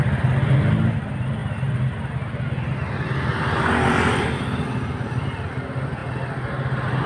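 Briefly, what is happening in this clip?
Motorcycle engine running steadily with road traffic going by.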